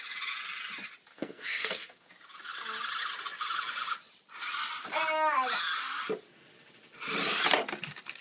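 Team Losi Micro Crawler's small electric motor and gearbox whirring in a high rasp, in on-and-off bursts of throttle as it climbs over parked RC trucks. A short pitched whine breaks in about four and a half seconds in.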